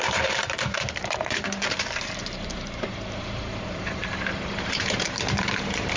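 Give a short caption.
Hard plastic toys cracking, snapping and crunching under a car tyre, in repeated bursts of dense crackling.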